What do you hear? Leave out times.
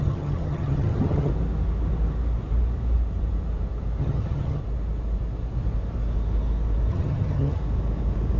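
Steady low rumble of a truck's engine and tyres heard from inside the cab while driving on a snow-covered highway.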